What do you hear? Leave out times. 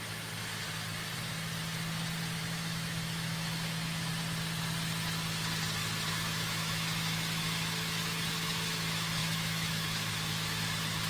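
2005 Holden Commodore's 3.6-litre Alloytec V6 idling steadily, heard close over the open engine bay.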